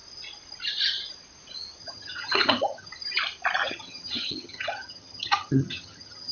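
A small hooked fish splashing at the water's surface as it is reeled in: a string of short splashy bursts, with a dull thud about five and a half seconds in. A steady high insect drone runs underneath.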